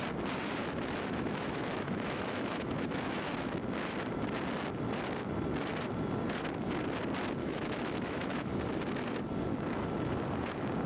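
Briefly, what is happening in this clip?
Loud, steady wind buffeting on a GoPro camera riding on the nose of a Skysurfer RC foam plane in flight.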